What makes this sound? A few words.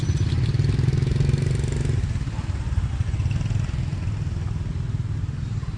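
engine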